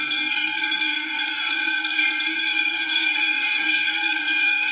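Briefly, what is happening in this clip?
Cowbells on a grazing herd of cattle ringing together as the cows move, a steady overlapping clanging at several pitches with no break.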